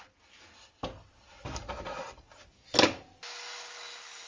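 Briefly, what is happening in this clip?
Wooden board knocked and shifted into place on a sliding miter saw and clamped down.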